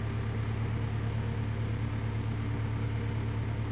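Small park train's engine running with a steady low hum as the train rolls along the track.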